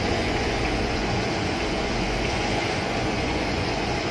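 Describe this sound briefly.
Hot oil sizzling steadily as battered banana pieces deep-fry in a wide wok, with a low steady rumble underneath.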